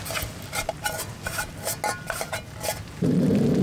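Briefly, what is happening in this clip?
Beef and vegetables frying in a cast-iron skillet, sizzling, while a wooden spatula stirs and scrapes against the pan in a run of clicks and scrapes.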